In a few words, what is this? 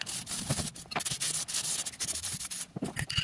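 wire brush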